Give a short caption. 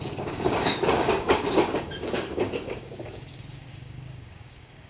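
Traffic crossing a steel truss bridge overhead, its deck rumbling and clattering like a train, in two long passes. Between them the fast-flowing stream keeps up a quieter steady rush.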